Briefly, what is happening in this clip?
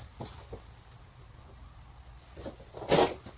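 Light knocks, clicks and rustles of a tail light and its wiring being handled and fitted against a car's rear body.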